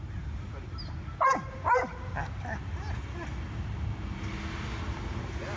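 Shepherd-mix dog giving two short, high-pitched whining yips about half a second apart, a little under one and a half seconds in. The trainer reads this vocalizing as frustration at another dog.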